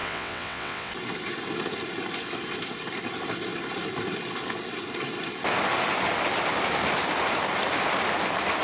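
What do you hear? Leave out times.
Large-drop rain shower falling steadily on a yard.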